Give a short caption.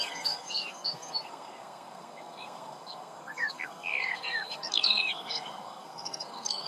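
Several small birds chirping and singing in many short, overlapping calls and trills over a steady background hiss.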